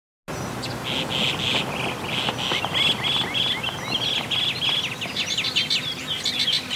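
Silence for the first half second, then small birds chirping and calling in quick runs of short, sweeping notes over a faint outdoor background.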